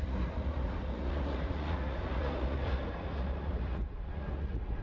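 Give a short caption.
Airbus A380's four jet engines at high thrust during a go-around, a loud, steady rumble as the airliner climbs away.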